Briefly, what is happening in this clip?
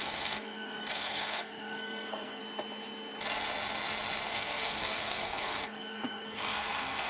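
Electric arc welding on metal.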